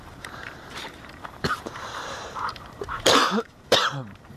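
A man coughing twice, close and loud, a little past three seconds in, each cough ending in a short falling grunt.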